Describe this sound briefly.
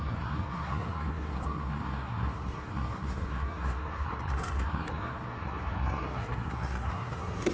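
Steady low rumble and hum of a Lennox rooftop HVAC unit running.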